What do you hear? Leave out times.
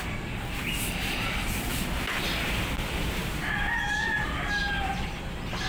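A rooster crowing faintly, three drawn-out crows.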